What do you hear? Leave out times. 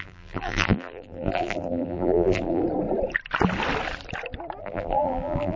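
Swimming pool water heard from underwater: muffled splashing and bubbling around the camera, with repeated sudden splashes. Muffled, wavering voices sound through the water.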